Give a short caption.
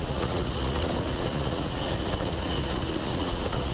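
Go-kart engines running at racing speed, heard from an onboard camera on a kart, with other karts running close alongside: a loud, steady, unbroken engine and road noise.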